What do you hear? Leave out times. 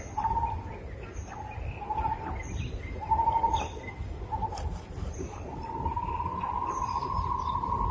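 Birds calling outdoors.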